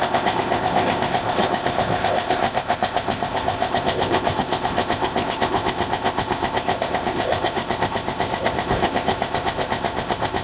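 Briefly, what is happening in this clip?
Vintage tractor engine running steadily at a constant speed with an even, rhythmic firing beat.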